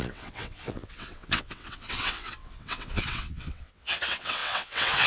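Rough scraping and brushing of snow as a person in snow clothes crawls through an igloo's snow entrance tunnel, coming in several bouts about a second long.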